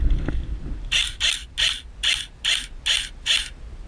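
Airsoft gun fired seven times in quick succession, about two and a half shots a second, each a short sharp mechanical shot. A handling knock comes just before the shots.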